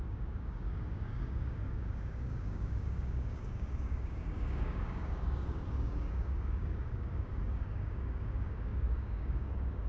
between Via Francesco Salata and Via dell'Istria, Trieste - heavy car traffic and seagulls
stairs walk from Via Francesco Salata to Via dell'Istria
Trieste, Italy, 6 September 2013, ~18:00